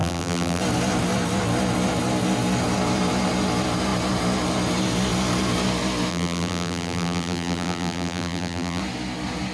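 Royal Enfield Himalayan's single-cylinder engine revved up with a short rise in pitch and held at high revs, easing slightly toward the end.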